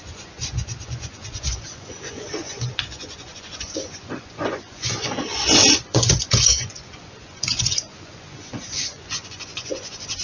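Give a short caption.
Coloured pencil scratching lightly on watercolour paper in short shading strokes.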